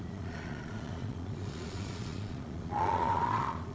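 A woman breathing hard while exercising: faint breaths in the first half, then a louder, voiced exhale about three seconds in.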